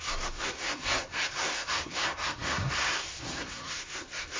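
Soapy sponge scrubbed back and forth over ceramic floor tiles and grout, a quick rhythm of rasping strokes several times a second, working black grime out of the grout lines.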